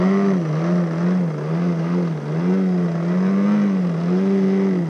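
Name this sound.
model airplane engine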